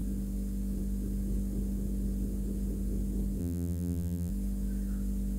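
Steady low electrical hum with a faint hiss, unchanging throughout; the crochet work itself makes no audible sound.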